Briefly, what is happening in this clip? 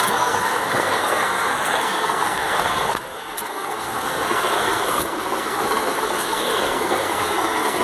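Shallow river water running steadily over rocks.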